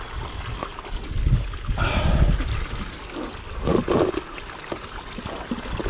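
Spring water trickling from a pipe spout as a man drinks straight from it, with two short louder splashy bursts about one and a half and three and a half seconds in.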